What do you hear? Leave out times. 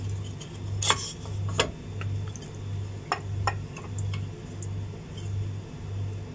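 Wooden spoon scraping and knocking in a pot of mutton stock, with scattered sharp clicks as bone-in mutton pieces are fished out onto a plate.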